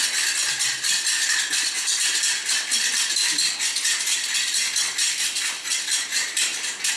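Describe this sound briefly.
Scattered knocks and thuds of objects and a rolled-up carpet being handled on a wooden stage floor.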